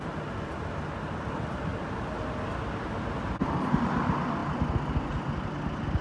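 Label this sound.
truck engine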